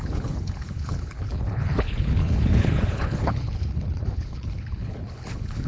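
Wind buffeting the microphone in a steady low rumble, with water splashing and sloshing close by as dogs swim alongside at the surface.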